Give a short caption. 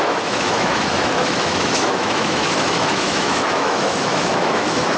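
Sawmill lumber stacker with dual forks running: a continuous clatter of machinery with frequent sharp knocks as boards are moved and laid into a layer.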